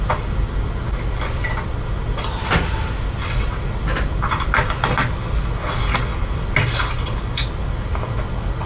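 Scattered light taps, scrapes and rustles of a paintbrush working on a sheet of paper and the paper being shifted on a table, over a low steady hum.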